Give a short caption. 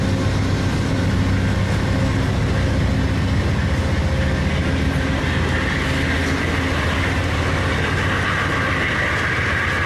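Amtrak bilevel passenger cars rolling slowly past, with a steady low hum and wheel noise on the rails.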